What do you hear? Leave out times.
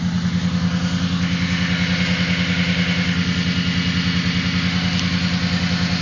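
A 2002 Chrysler Concorde's engine idling steadily, heard close up in the engine bay, with a hiss over it. The owner finds the idle a bit high and inconsistent and suspects a major vacuum leak.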